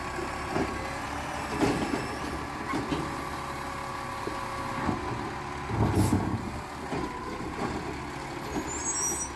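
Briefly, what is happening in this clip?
Garbage truck at work.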